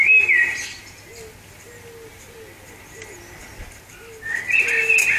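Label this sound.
bird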